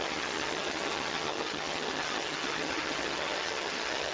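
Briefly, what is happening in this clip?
Dense fireworks barrage: many shells, comets and fountains firing at once in a continuous crackling, hissing rush.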